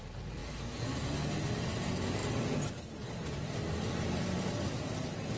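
Truck engine heard from inside the cab, pulling louder about half a second in, dropping briefly about two and a half seconds in, then pulling again.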